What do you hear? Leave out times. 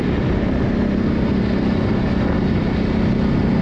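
ATV engine running steadily while riding, its drone holding near one pitch with small rises and falls, over a continuous rush of noise.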